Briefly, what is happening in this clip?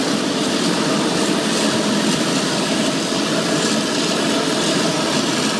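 Claas Jaguar 980 forage harvester running steadily under load, chopping standing corn for silage with its 10-row Orbis header and blowing it into a trailer alongside.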